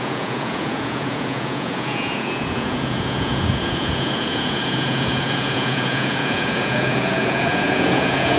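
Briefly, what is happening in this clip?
São Paulo Metro fleet P train pulling out of an elevated station.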